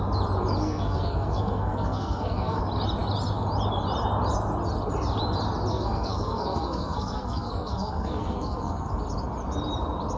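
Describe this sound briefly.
Several songbirds singing, a steady run of overlapping chirps and trills, over a constant low rumble of outdoor background noise.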